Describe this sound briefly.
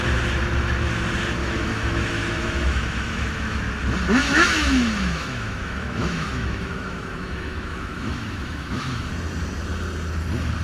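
Sport-bike engine running at riding speed, with wind rushing past.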